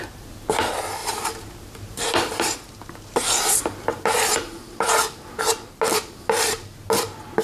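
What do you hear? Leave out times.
A wooden spoon scrapes chopped green onions off a cutting board into a glass bowl of mashed potatoes, making about a dozen short, irregular scrapes and knocks.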